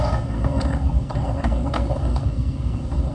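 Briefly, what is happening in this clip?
Small plastic balls clicking and rattling around the rings of a tiered cat track-ball toy as a cat bats at them: scattered clicks.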